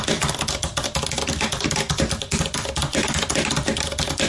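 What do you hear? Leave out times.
Fast typing on a Ducky x Varmilo Miya Pro 65% mechanical keyboard with Cherry MX Silver linear switches and Tai Hao keycaps, a dense run of key presses bottoming out. It has a solid sound.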